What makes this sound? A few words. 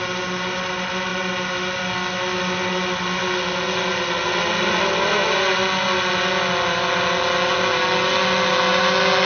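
drone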